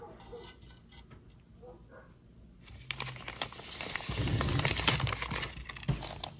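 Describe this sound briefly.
Clear plastic bag crinkling and rustling as it is handled.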